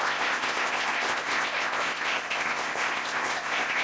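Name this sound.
applause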